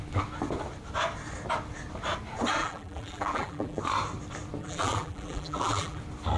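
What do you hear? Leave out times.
Dog growling in short repeated bursts during play, with panting.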